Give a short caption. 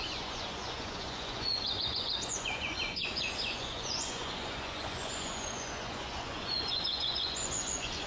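Birds calling: clusters of quick chirping trills and short whistled phrases, some rising and some falling, over a steady background hiss.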